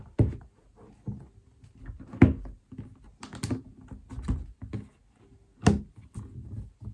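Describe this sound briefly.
An iPad being fitted into its protective folio case by hand: irregular clicks, taps and knocks of the tablet and case against each other and the table, a few of them sharper thunks.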